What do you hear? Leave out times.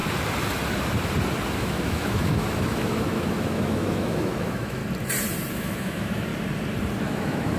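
Car tyres swishing and splashing through shallow street floodwater, with wind buffeting the microphone.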